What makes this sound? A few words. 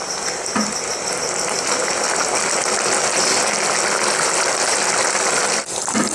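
sizzling sauce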